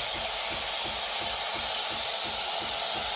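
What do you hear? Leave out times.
Philips automatic espresso machine frothing milk through its LatteGo carafe and dispensing it: a steady hiss over a fast, even, rhythmic pulsing of the machine's pump.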